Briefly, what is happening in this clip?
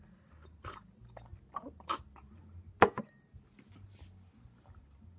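Jelly beans being chewed, with small mouth sounds and clicks.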